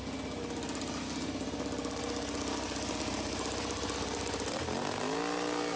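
Ducati MotoGP bike's V4 engine idling with a fast pulsing beat. About four and a half seconds in it revs up briefly and the pitch eases back down.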